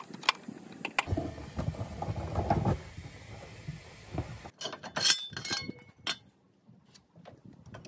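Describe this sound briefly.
Scattered clicks, knocks and clattering of tools and parts being handled while working on the car.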